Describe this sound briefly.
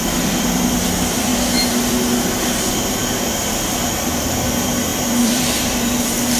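Steady electric hum with a low tone that swells and fades now and then, from the drive of a Carl Zeiss Contourecord 1600G contour measuring machine as its stylus arm is jogged into position over the part.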